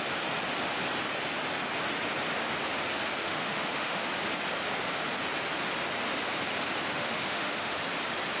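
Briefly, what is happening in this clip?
Steady, unbroken rush of water from the Thi Lo Su waterfall, a large multi-tiered falls.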